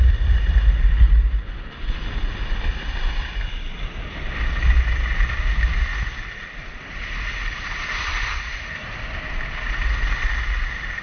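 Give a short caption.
Wind buffeting an action camera's microphone while skiing downhill, a low rumble that swells and fades, over the hiss of skis sliding on packed snow.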